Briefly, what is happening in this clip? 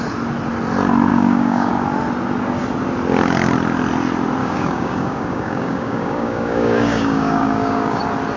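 Motorcycle engines running and idling amid passing road traffic.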